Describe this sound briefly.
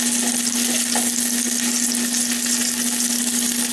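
Skinless longganisa (Filipino sweet pork sausage) sizzling and crackling in hot oil in a nonstick frying pan, with a fork now and then knocking lightly as it turns the pieces. A steady low hum runs underneath.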